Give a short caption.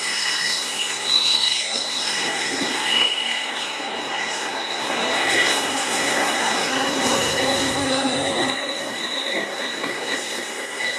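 Amtrak passenger train of Superliner cars rounding a curve, its wheels squealing against the rail in several steady high tones. It grows louder as the train approaches and the cars roll past.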